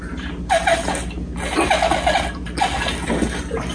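A person drinking from a bottle, with groups of short gulps and swallowing clicks, the loudest about two seconds in.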